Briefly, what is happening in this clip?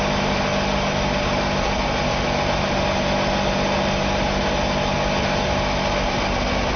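Kawasaki Versys 650's parallel-twin engine running at a steady cruise, with wind noise rushing past.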